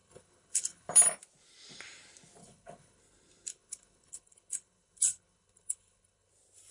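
Sharp metallic clicks and clinks from a DOM IX profile lock cylinder with a gear-ring cam as a key is pushed in and turned to test it after reassembly. The loudest is a clattering clack about a second in, followed by a softer scrape and a few scattered ticks.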